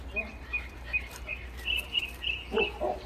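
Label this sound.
dog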